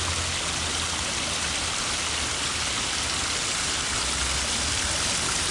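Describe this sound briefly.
Water of a pondless waterfall splashing and running over rocks in a steady rush.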